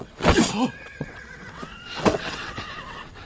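A horse whinnying, its call a high, wavering, trembling pitch, with two loud sudden rushes of sound, one near the start and one about halfway through.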